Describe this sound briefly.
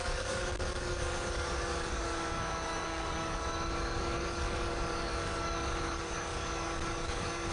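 Brushless Tower Pro 2408-21 outrunner motor driving a 7x6 propeller, heard on board the Wing Dragon 4 RC plane: a steady high-pitched whine over low wind rumble on the microphone.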